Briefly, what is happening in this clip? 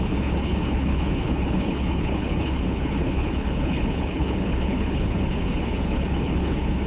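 Steady engine drone and tyre and road noise of a car driving on a snowy road, picked up by a dashcam inside the cabin, with a heavy low rumble throughout.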